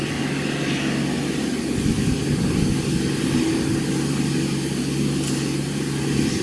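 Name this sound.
engine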